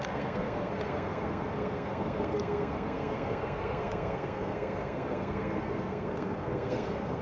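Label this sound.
train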